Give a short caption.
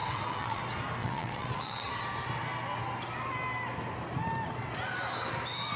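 Indoor volleyball play in a busy sports hall: sneakers squeaking on the court, sharp knocks of the ball being hit, and many voices in the background over a steady low hum.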